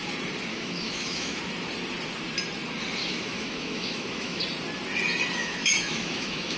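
A ceramic coffee mug clinking against a tabletop: one sharp clink about five and a half seconds in, then a louder quick cluster of clinks near the end as the mug is set down.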